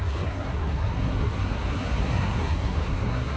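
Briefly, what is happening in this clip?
Busy city road traffic beside a sidewalk: a continuous mix of passing cars, motorcycles and buses.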